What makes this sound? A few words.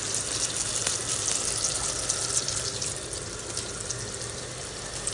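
frying oil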